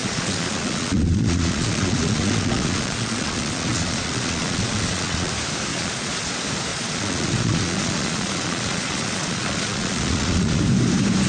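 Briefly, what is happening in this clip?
Steady rain with thunder.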